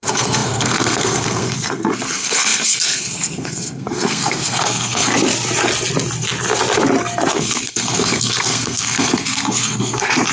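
Plastic packaging rustling and crinkling as a parcel is handled and unwrapped, with irregular crackles and clicks that start suddenly just after the beginning.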